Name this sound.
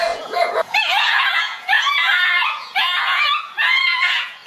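dog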